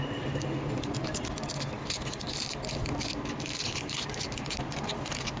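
Thin clear plastic shell being handled and squeezed in the fingers, crinkling in a run of quick, uneven crackles.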